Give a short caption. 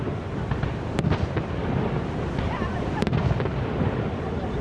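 Aerial firework shells bursting.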